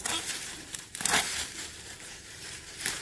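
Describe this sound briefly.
Leafy plants rustling and crackling as they are handled and brushed right against the microphone, with a few sharp crackles scattered through.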